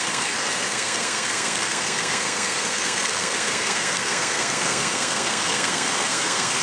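Heavy hail and rain falling steadily on corrugated metal roofs, a dense, even hiss that holds without a break.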